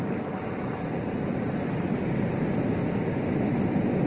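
Steady engine and wind noise from a race camera motorbike riding alongside a cyclist on a climb, a low even rumble with no distinct beats.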